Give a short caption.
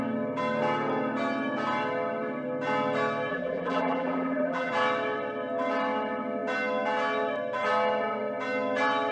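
Full peal of several church bells ringing together, their strikes overlapping in an irregular pattern with long ringing tones.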